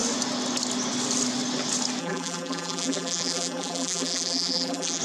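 Steady background noise: an even hiss with a constant low hum, and a few faint high chirps near the end.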